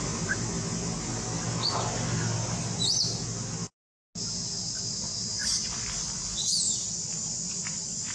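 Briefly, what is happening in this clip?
Steady high drone of forest insects.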